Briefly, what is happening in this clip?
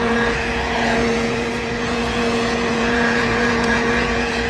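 A few clicks.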